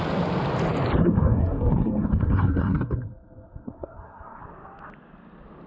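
Loud, steady rushing noise that drops away suddenly about three seconds in, leaving a much quieter hiss with a few light knocks.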